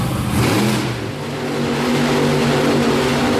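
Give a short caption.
Monster truck engine running, faint.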